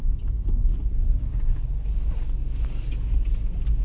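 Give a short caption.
Car driving over a rough unpaved track, heard from inside the cabin.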